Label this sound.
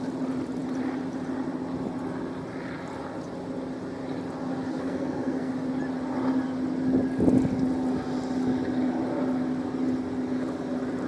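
boat engine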